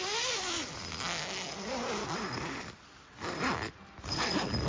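A dog whining in long whimpers that rise and fall in pitch. Then, in the second half, the nylon tent's door zipper is pulled open in a few quick strokes.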